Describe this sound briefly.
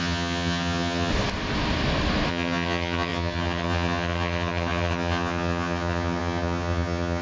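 Boeing 747-400 jet airliner on landing approach, its four turbofan engines giving a high whine over a broad rumble.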